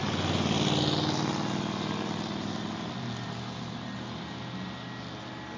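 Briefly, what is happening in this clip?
1962 Chevrolet Impala Super Sport's rebuilt 327 four-barrel V8 with dual exhaust driving past.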